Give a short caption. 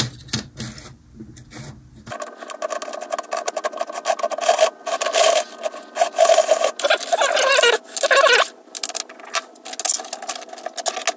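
Small clicks and scrapes of handling parts on the bench.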